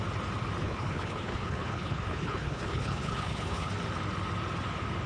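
Diesel engine idling steadily while it warms up: a constant low rumble with a steady whine on top.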